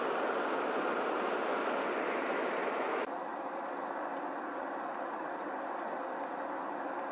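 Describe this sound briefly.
A power grinder running on steel, throwing sparks.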